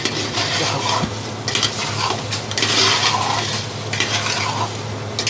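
A long metal ladle scraping and clinking against a large aluminium pot as lamb shank pieces are stirred, with bursts of sizzling from the meat frying in oil.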